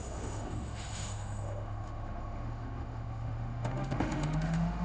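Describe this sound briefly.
Mack MR rear-loader garbage truck's diesel engine idling.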